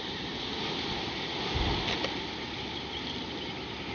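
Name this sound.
outdoor ambience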